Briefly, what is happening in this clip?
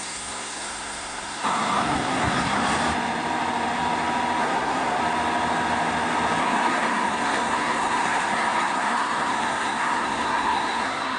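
Diesel passenger trains passing: engines running and wheels on rail.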